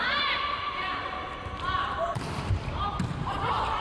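A volleyball thumping a few times in a reverberant sports hall, about two seconds in, as the ball is bounced and struck for a serve, with voices around it.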